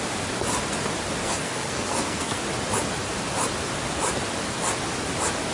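Marker pen tip scratching across paper in short, regular strokes while shading a diagram with diagonal hatch lines, about ten faint strokes at roughly one and a half a second.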